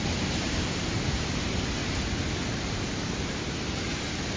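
Steady rushing of a waterfall, an even noise without breaks.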